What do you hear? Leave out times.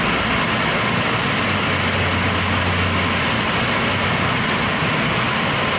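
Steady distant mechanical noise.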